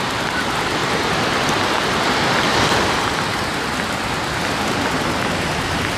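Rain falling, a steady rustling of many small droplets with a few faint ticks of single drops now and then.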